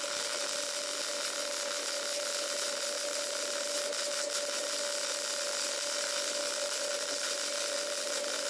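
Electric welding arc burning steadily: an even hiss with a steady hum in it, unbroken throughout.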